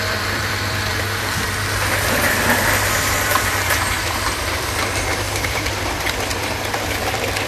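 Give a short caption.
Model trains running on the layout's track.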